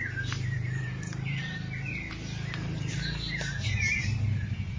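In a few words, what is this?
birds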